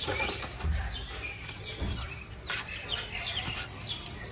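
Small birds chirping repeatedly, short quick falling notes, with a kitten's claws scrabbling and bumping on a plastic basin, giving dull knocks about one and two seconds in.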